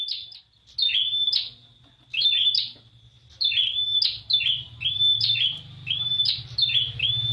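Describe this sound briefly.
Caged prenjak wulung, a prinia, singing: quick runs of repeated chirps separated by brief pauses, over a steady low hum.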